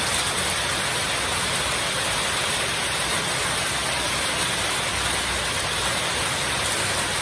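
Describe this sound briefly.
Heavy rain pouring steadily.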